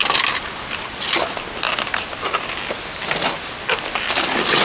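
Light clicks and knocks of a steel tape measure being pulled out and laid against a wooden trim board, five or six of them spread unevenly over a few seconds.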